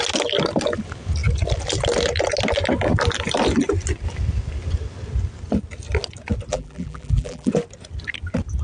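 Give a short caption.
A cylindrical mesh fish trap being handled and emptied: water drips and splashes from it while its hoops and netting clatter in irregular clicks and knocks.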